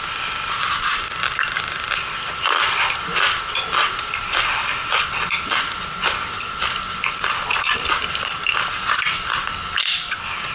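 Close-miked chewing of a mouthful of white sesame seeds: a run of small, irregular crunches and clicks, with the sharpest crack near the end.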